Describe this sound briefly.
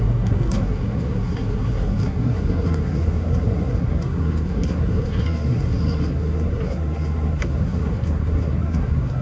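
Truck engine running with a low, steady rumble, heard from inside the cab as the truck drives slowly.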